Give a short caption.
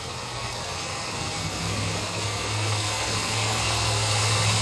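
Vehicles driving through floodwater: engines running under a steady rush of spray and wash from the tyres.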